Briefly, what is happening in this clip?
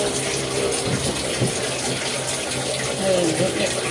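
Steady rushing background noise like running water.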